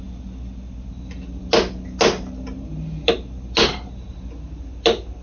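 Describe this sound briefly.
Small hammer striking the metal housing of a clutch actuator held in a vise, peening its edge back around to close it up.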